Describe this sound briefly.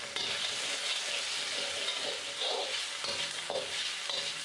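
Marinated chicken pieces sizzling in hot oil in a wok, stirred with a metal perforated spatula.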